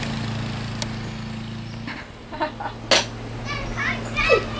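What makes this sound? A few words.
children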